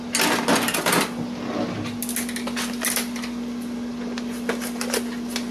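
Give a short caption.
Plastic bag of pink Himalayan salt crinkling and rustling in the hands, in irregular crackly bursts, over a steady low hum.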